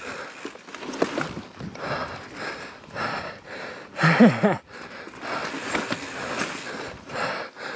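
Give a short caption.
A mountain biker breathing hard while pedalling a YT Izzo over slickrock, with tyre and drivetrain noise and scattered sharp clicks from the bike.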